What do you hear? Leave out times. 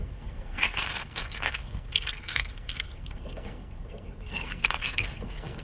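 Light metallic jingling and clinking in several short bursts.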